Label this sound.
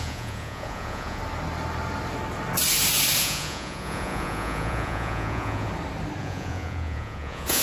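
packaging machine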